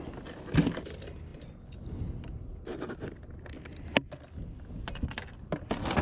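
Lures and hooks rattling and clattering in a plastic Plano tackle box as a hand rummages through it, with a few sharp plastic clicks from the box, the loudest a little past three and a half seconds in.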